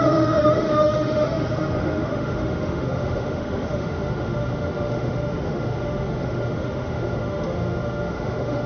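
An imam's drawn-out chanted note of prayer recitation over loudspeakers, fading out about a second in, followed by a steady low rumble of background noise.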